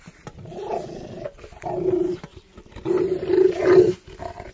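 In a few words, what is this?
dog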